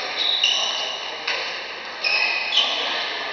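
A badminton rally: several sharp racket strikes on the shuttlecock, with short high squeaks from court shoes on the sports floor between them. The strikes echo in a large hall.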